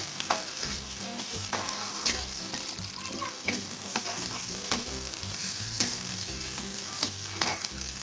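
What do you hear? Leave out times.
Oil sizzling in a wok as shallots, garlic, leek and tomato are stir-fried.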